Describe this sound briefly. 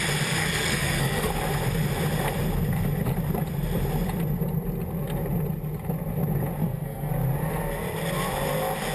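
2011 Subaru WRX's turbocharged flat-four engine pulling hard on a gravel rally course, its pitch rising and falling as the driver works the revs through the corners, over a steady rush of gravel and road noise.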